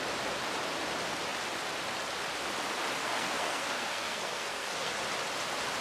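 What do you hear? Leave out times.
Water gushing through the sluices of a staircase canal lock's upper gates into the chamber below, a steady rushing churn: the lock is filling to raise the boats inside it.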